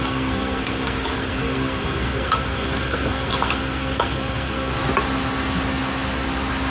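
A few sharp metal clicks and clinks as pliers work small hardware off a drum-brake hub, the loudest about two seconds in, over a faint steady hum.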